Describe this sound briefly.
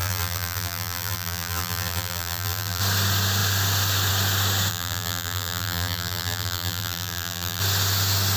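Borewell drilling rig running with a steady low engine hum while water and muddy slurry are blown out of the bore with a hissing spray.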